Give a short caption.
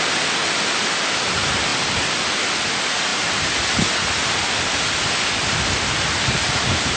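Steady rush of running water.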